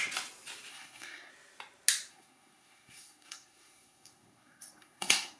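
A sheet of standard 15 cm origami paper being folded by hand: a soft rustle as it slides, then scattered crisp paper clicks as the crease is pressed flat. The two loudest come about one and a half seconds in and near the end.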